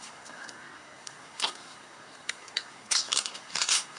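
Paracord being worked through a drilled hole in a plastic bottle cap by hand: scattered crinkly plastic clicks and rustles, coming thicker about three seconds in.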